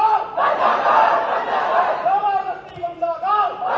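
Members of parliament shouting protest slogans together in unison, a loud group chant of repeated rising-and-falling calls about one a second, obstructing the House.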